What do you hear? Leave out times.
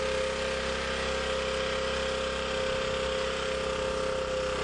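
Portable generator's small gasoline engine running steadily at a constant speed, with an even drone.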